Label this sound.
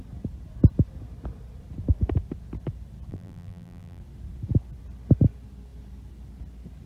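handling noise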